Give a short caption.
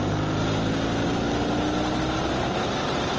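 Motorcycle engine running while riding, its pitch climbing several times as the bike accelerates, over steady wind and road noise.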